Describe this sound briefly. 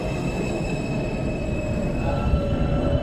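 R160 subway train pulling into a station and slowing to a stop.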